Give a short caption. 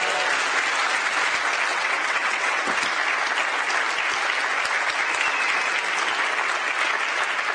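A large audience applauding.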